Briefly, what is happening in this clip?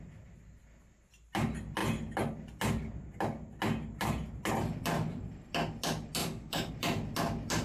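Hammer blows: a few scattered strikes.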